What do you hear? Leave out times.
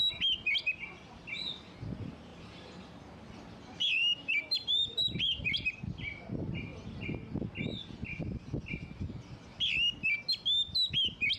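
Oriental magpie-robin (kacer) singing in loud phrases with short pauses between them: each opens with quick rising and falling whistles and runs into a rapid string of short repeated notes, the 'trotol' delivery that keepers prize. Three full phrases.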